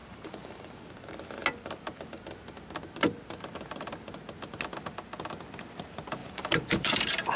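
Small metal clicks and clinks of snap-ring pliers working the retaining clip off the steering shaft: a few sharp clicks spread out, then a quick cluster of clinks near the end as the clip comes off.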